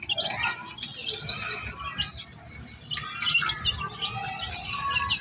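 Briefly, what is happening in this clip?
Birds chirping.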